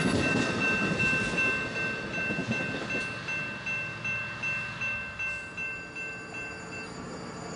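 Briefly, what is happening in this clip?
Amtrak passenger train passing close by.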